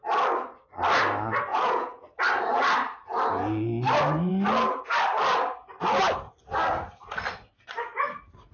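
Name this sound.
dog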